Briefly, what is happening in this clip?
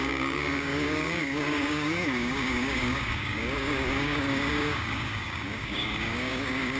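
Dirt bike engine heard close up from the camera bike, revving up and down through the gears as it rides.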